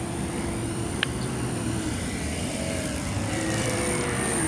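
RC model Cessna's motor and propeller whining in flight as it comes in low and passes close, the pitch sliding downward as it goes by.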